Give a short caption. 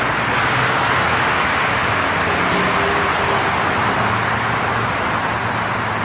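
Steady rushing noise of motorway traffic, slowly swelling and easing as vehicles pass.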